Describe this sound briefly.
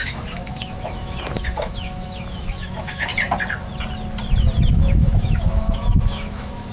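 Background bird calls: many short high chirps throughout.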